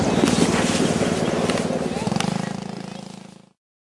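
A four-wheeler's (ATV's) small engine running steadily, with a couple of sharp clicks, fading a little and then cutting off abruptly just before the end.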